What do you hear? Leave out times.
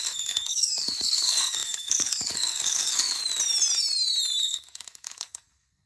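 Fireworks going off in three volleys of rapid falling whistles with pops. The last and longest volley adds a lower whistle and sharper cracks.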